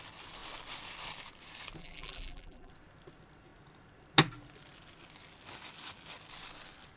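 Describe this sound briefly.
Paper tissue rustling and crumpling in several noisy stretches, broken by a few sharp clicks on a wooden tabletop.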